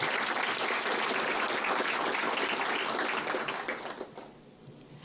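Audience applauding, thinning out and dying away about four seconds in.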